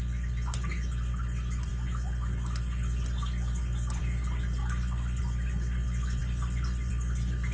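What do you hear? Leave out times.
Sparse, irregular small metallic clicks of a pick and tension wrench working the pin tumblers in the keyway of a solid-brass Hercules 800 five-pin padlock.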